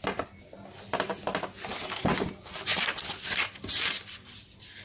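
Paper pages of a printed textbook being turned and handled, giving a series of short, irregular rustles and crinkles.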